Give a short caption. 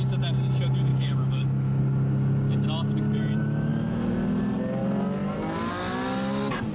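Inside the cabin of a 1200 hp Mitsubishi 3000GT VR-4: its turbocharged V6 runs steadily.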